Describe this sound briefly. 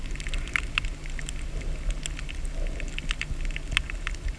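Underwater ambience picked up by the camera: a steady low rumble and hum under a dense, continuous crackle of sharp clicks.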